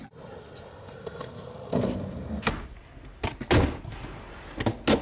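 Skateboard wheels rolling on concrete with a low rumble, broken by several sharp clacks of the board, the loudest a little under three and a half seconds in.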